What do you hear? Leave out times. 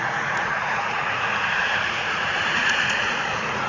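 Road traffic passing on a highway.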